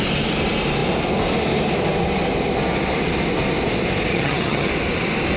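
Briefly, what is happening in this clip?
Sandblasting nozzle blasting fine crushed-glass abrasive at a truck chassis frame: a steady, loud hiss of air and grit that does not let up.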